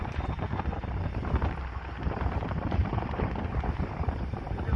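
Wind buffeting a phone microphone on a moving boat, a loud crackling rush, with a low steady rumble of the tow boat's engine underneath.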